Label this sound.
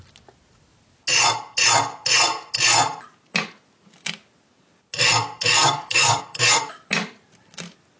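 file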